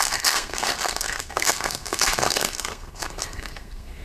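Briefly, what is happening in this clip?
Foil wrapper of a hockey trading card pack crinkling as it is torn open by hand.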